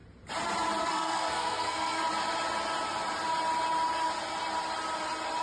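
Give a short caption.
Electric lift motor of a mobile solar light tower running steadily with a whine as it raises the telescopic lamp pole.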